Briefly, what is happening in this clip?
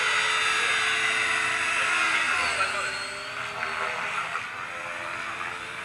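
Align T-Rex 550 electric RC helicopter spooling up.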